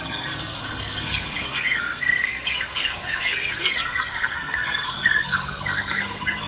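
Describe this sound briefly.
Several white-rumped shamas singing at once: dense, overlapping whistles, trills and chatter.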